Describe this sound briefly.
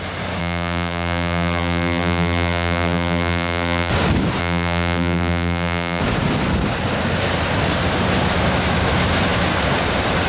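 A Liberty ship's single propeller churning the water at the stern, a steady rushing and splashing of prop wash over a low hum.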